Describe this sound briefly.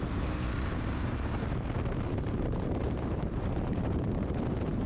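BMW R1200GS Adventure's flat-twin boxer engine running under way, with wind buffeting the microphone.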